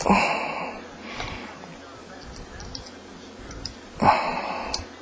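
Small plastic clicks and handling noise as a USB wireless receiver is fitted into its extension cable, with two short rustling bursts, one just after the start and one about three and a half seconds in.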